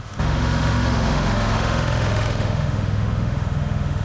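A vehicle engine idling steadily with a loud, low hum. It starts abruptly about half a second in.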